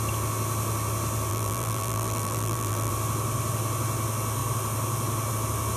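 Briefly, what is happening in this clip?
Refco 1.35 CFM vacuum pump running with a steady low hum and hiss while it pulls a deep vacuum on a new air-conditioning system.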